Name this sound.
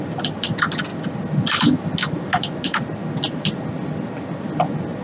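computer keyboard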